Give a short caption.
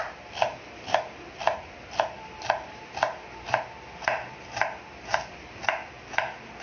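Kitchen knife chopping celery on a thick wooden cutting board. A few scattered knocks come first.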